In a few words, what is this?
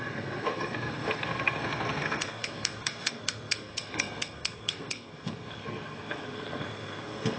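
padlock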